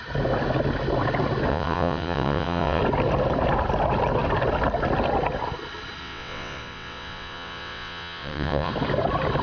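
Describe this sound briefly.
Scuba diver breathing through a regulator underwater.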